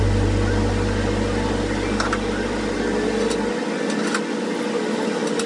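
A few light clicks and knocks as the stadium seat frame and its legs are handled and fitted, over a low steady hum that fades out a little past halfway.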